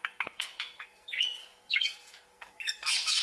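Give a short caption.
Budgerigar chattering and warbling in quick, scratchy runs of chirps and squawks broken by short pauses.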